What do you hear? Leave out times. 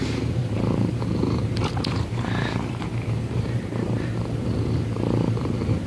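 Domestic cat purring steadily, close to the microphone, with a few brief scuffs.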